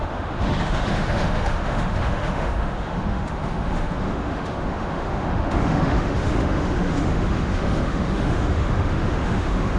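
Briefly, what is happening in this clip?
Steady rumbling noise of a gravel bike being ridden off-road.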